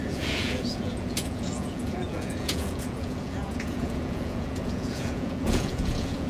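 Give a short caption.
Road noise inside a coach driving on a motorway.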